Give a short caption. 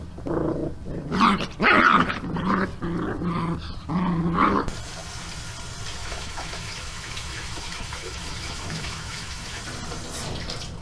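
Two puppies growling and yapping in quick short bursts as they play-fight.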